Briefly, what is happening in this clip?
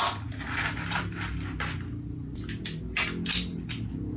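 Scattered light clicks and knocks of small metal hardware and a wooden plank being handled and fitted together.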